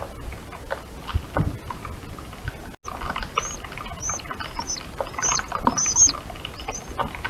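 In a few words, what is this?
bird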